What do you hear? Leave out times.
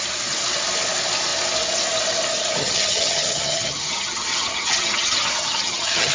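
Kitchen tap running a steady stream into a saucepan in a stainless-steel sink as it fills, with rice poured in under the stream to be rinsed of its starch.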